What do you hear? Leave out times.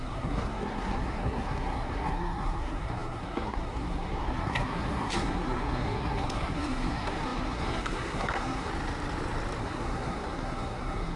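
A heavy engine running steadily.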